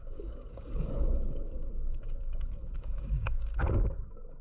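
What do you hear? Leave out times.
Muffled underwater noise heard through a camera's waterproof housing: water swishing and gurgling past as a freediver moves, with a few dull knocks.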